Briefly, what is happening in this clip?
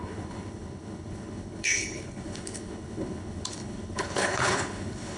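Small side cutters snipping the solder-tinned ends of a three-conductor lead wire.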